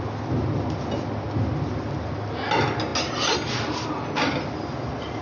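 Metal cookware clinking and knocking: a few sharp clinks against the iron tawa, the loudest about two and a half seconds in and lighter ones after, over a low steady background noise.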